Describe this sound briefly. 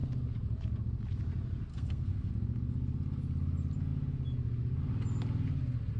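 Side-by-side UTV engine running at low speed as it crawls over rock ledges, its pitch rising and falling over and over as the throttle is eased on and off. A few faint clicks and knocks sound now and then.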